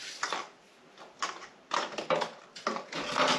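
Flat plastic stock being pulled out and handled: sheets scraping and knocking against each other and the storage in an irregular series of clatters, the loudest about three seconds in.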